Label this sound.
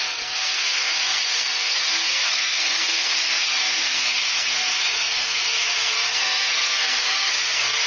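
angle grinder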